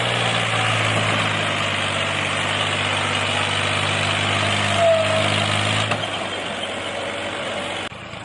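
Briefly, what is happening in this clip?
Tractor engine running steadily at a low idle.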